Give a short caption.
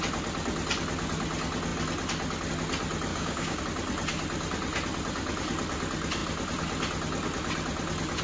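Screw-type oil expeller press running steadily, a constant mechanical drone from its motor and screw, with scattered sharp clicks as the seed material is pressed.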